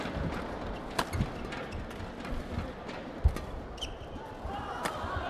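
Badminton rally: the shuttlecock is struck by rackets with sharp cracks a second or more apart, mixed with dull thuds of footwork on the court, over a low arena murmur.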